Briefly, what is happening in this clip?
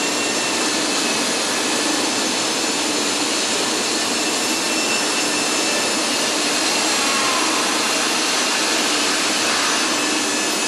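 Steady factory-floor machinery and ventilation noise.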